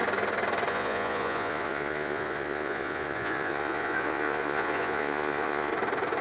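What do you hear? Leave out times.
Reaper-binder and the tractor drawing it running steadily: a constant mechanical clatter and engine noise.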